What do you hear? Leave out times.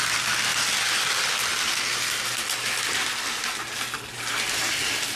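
HO scale model steam locomotive and its cars running on the layout's track: a continuous clattering rattle of small wheels over rails, with a steady low hum underneath. It swells and fades several times as the train comes past and moves away.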